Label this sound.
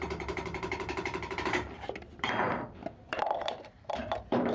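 machine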